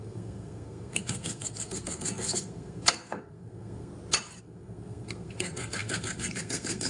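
A metal fork beating raw eggs in a ceramic bowl, clicking rapidly against the bowl's sides. There are two runs of quick strokes, about eight a second, with a couple of single taps between them.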